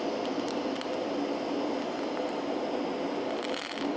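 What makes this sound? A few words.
TIG welder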